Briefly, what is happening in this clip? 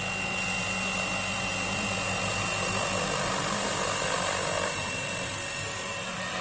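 Radio-controlled scale Airwolf (Bell 222) model helicopter in flight.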